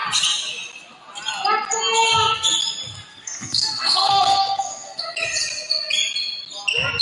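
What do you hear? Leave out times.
A basketball dribbled and bouncing on a hardwood gym floor during play.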